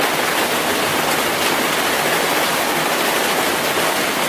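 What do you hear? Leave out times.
Steady rain, an even hiss that does not change.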